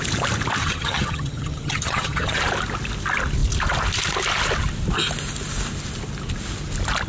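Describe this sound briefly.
Hands splashing and sloshing in shallow muddy water, groping along the bottom of a ditch in irregular splashes.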